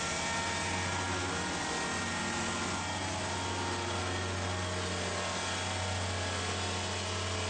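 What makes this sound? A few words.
power sander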